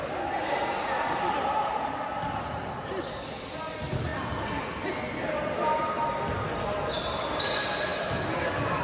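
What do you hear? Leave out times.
Busy gym sound in a large echoing hall: players and coaches talking in the timeout huddles, with basketballs bouncing on the hardwood floor.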